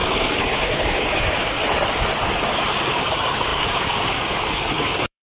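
Water rushing steadily along a small irrigation channel, an even, continuous flow that cuts off abruptly about four and a half seconds in.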